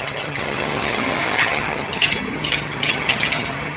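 Cat chewing chicken from a steel bowl: scattered small clicks and crunches, with one louder thump near the end.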